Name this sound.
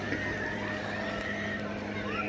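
motor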